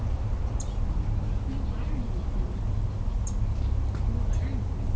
Marsh Boardwalk, St Helena Island, SC, USA - Marsh Boardwalk Trail
A recording made to the side of a boardwalk trail that passes over a marsh. Cars can be heard passing over the bridge to Fripp Island (Tarpon Blvd.) to the left, and multiple people pass by the recording location on the right. The ambience is quiet, with most sounds being quite distant.
[Tascam DR-100mkiii & Primo EM-272 omni mics]
26 December 2021, 16:57